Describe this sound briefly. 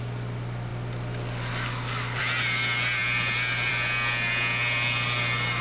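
Electric rotary polisher running with a high whine that wavers slightly in pitch, polishing the blended clear coat to take out the roughness where it tapers.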